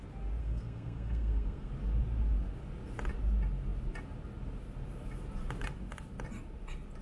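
Off-road vehicle driving over rough ground: an uneven low rumble that swells and fades, with scattered knocks and rattles.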